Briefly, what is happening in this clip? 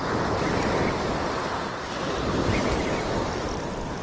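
Small surf waves breaking and washing up the sand, with wind on the microphone.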